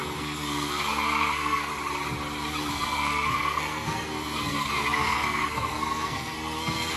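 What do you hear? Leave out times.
Motorcycle burnout: the engine is held at high revs while the rear tyre spins and squeals against the paving, and the pitch wavers as the throttle is worked.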